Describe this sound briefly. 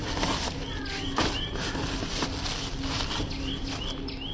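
Plastic bags and cardboard rustling and crinkling as a hand rummages through a parcel.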